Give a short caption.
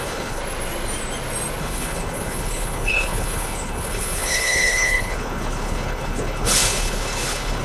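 Inside a moving city bus: a steady engine drone and road noise, with high squeaks and rattles from the body and fittings.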